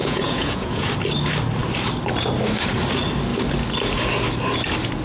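A man chewing a mouthful of watermelon with his mouth closed: quiet, scattered wet clicks and smacks.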